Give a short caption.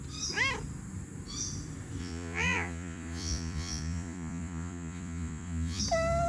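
Domestic cat meowing over and over: about nine short meows, each rising and falling in pitch, some coming in quick pairs.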